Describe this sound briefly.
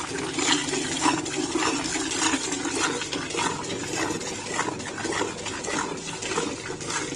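A cow being milked by hand.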